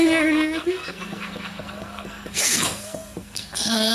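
A puppeteer's voice trails off in a drawn-out, pitched cry. About two-thirds of the way in comes one short, loud sneeze-like burst, and shortly after, a single sharp knock.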